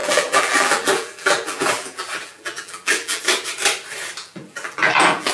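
Scissors cutting through thin cardboard: a run of irregular crunchy snips, with the cardboard crackling as it is handled.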